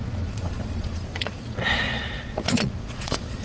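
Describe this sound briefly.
Rubber hose cutter squeezed shut through a rubber door weather-strip tube.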